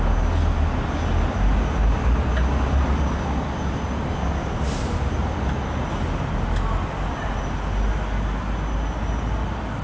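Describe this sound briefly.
Steady low rumble of city background noise, with a few faint clicks.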